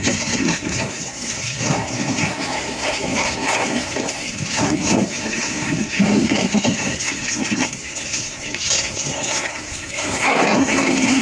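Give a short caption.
Garden hose spraying water onto a car's bodywork and windows, with splashing.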